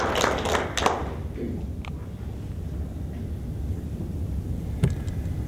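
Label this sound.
applause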